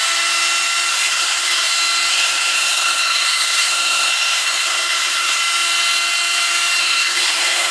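Arbortech power carving tool running at a steady high whine, then winding down near the end, its pitch falling.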